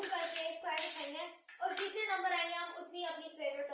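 A child's voice talking, with two sharp claps, one just after the start and one about two seconds in.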